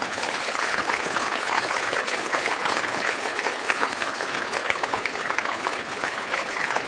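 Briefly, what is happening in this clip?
Audience applauding: many hands clapping in a dense, steady patter that starts abruptly and holds at an even level.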